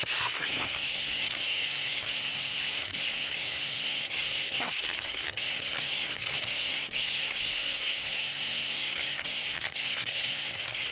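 A steady hiss with scattered faint clicks.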